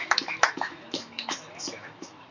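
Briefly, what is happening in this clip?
A small audience clapping, with a few short shouts, the applause thinning out and dying away.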